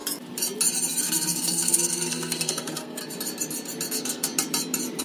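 Avocado oil crackling and spitting in rapid clicks on the hot steel top of a flat-top griddle, over a steady low hum. The crackling stops abruptly near the end.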